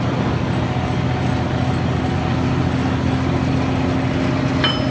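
Military 2½-ton truck's engine running steadily at a fast idle, with a short high squeak near the end.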